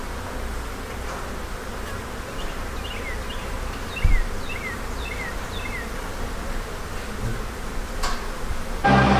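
John Deere 3032E compact tractor's three-cylinder diesel engine running steadily as the tractor drives past. A few short, high, falling chirps come in the middle, and there is a dull thump about four seconds in. Just before the end the sound changes abruptly to a louder steady hum.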